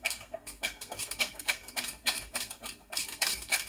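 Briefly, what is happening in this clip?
A spoon stirring thick cornmeal porridge in a metal saucepan, with rapid scraping and clicking against the pot.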